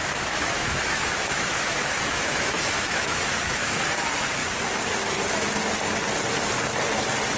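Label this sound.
fountain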